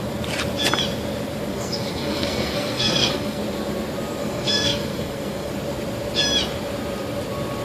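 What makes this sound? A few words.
bird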